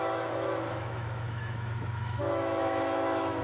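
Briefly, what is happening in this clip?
Florida East Coast Railway freight locomotives sounding a multi-note air horn in a series of long blasts with short breaks, over a steady low diesel rumble that grows louder as the train comes up and passes close by.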